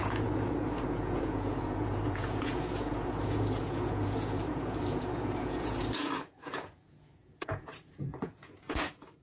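Close handling sounds of a small cardboard accessory box and plastic packets holding a spare keycap and AAA batteries, with light rustles and taps over a steady room hum. After a sudden change to quieter sound, a few separate clicks follow, with one sharp click near the end as the keyboard's battery compartment is handled.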